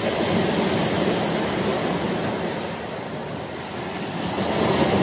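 Small sea waves washing in over a rocky shore, a steady rushing surf that grows louder near the end as a wave breaks.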